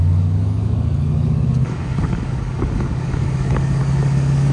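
Vehicle engine drone with road noise, heard from inside a moving car: the pitch rises as the car accelerates, then after a cut about one and a half seconds in it holds a steady, higher drone at cruising speed.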